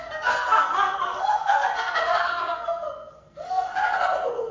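A group of young men laughing together, loudly, with a short break about three seconds in before the laughter picks up again.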